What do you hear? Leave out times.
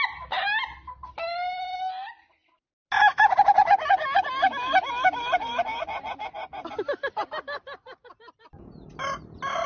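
Roosters crowing one after another, several different birds in short clips that cut off abruptly.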